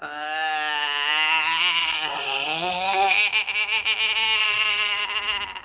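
A woman's long, drawn-out moan in a zombie voice, one held 'eee' with a slowly wavering pitch lasting over five seconds.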